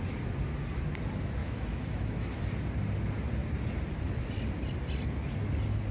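Outdoor park ambience: a steady low rumble, with a few faint bird chirps near the end.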